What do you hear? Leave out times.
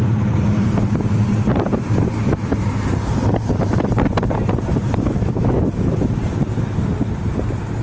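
Car engine and exhaust running loud and steady, with a low drone throughout.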